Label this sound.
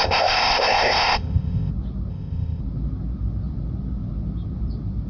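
radio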